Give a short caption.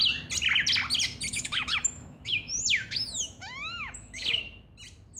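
Red-cowled cardinal (galo-da-campina) singing.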